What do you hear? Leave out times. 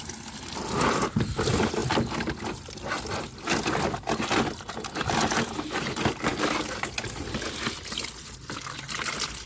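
Tap water running and splashing into a plastic bucket as muddy die-cast toy vehicles are rinsed under it by hand, with repeated short knocks and splashes as the toys are handled.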